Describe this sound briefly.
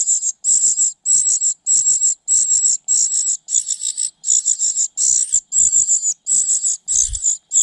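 Nestlings begging in a ground nest that holds a parasitic cuckoo chick.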